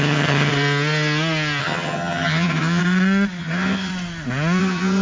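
Husqvarna TC125 two-stroke 125 cc dirt bike accelerating away under throttle, its revs climbing and holding, then dropping and climbing again twice, about two seconds in and near the end.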